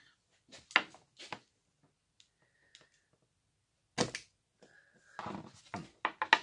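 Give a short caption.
Thin plastic mould sheet crackling and snapping in a series of separate sharp crinkles as it is cut with a small knife and pulled off a cured epoxy resin block.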